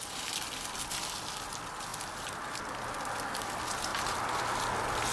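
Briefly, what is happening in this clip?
Hens scratching and pecking in a compost pile of leaves and food scraps: faint rustling and light pattering.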